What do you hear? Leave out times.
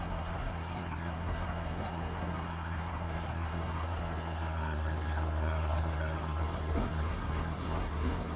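Allis-Chalmers 7040 tractor's turbocharged six-cylinder diesel engine running steadily.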